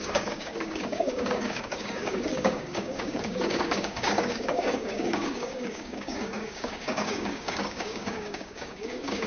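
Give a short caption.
Several domestic pigeons cooing in repeated wavering low calls.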